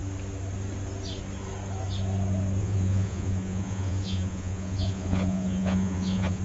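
A small pump humming steadily, with birds chirping briefly several times over it and a few light knocks in the second half.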